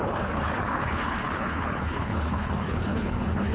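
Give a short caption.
Steady engine roar with low humming tones beneath it, swelling and easing slowly.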